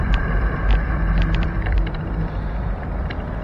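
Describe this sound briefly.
Wind rushing over the microphone of a camera on a moving bicycle, with scattered ticks and rattles from the bike rolling over the pavement.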